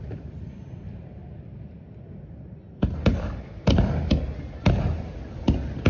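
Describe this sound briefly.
Fireworks display going off.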